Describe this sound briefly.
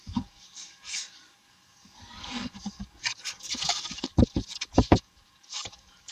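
MDF drawer parts and a glue bottle handled on a workbench: scattered rustles and scrapes with a few sharp knocks of board on board and bench.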